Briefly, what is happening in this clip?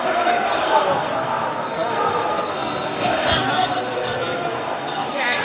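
Basketball bouncing on a hardwood gym floor with players' voices in a large indoor hall.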